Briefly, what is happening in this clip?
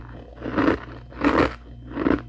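Freezer frost being bitten and chewed close to the microphone: a steady run of crisp, soft crunches.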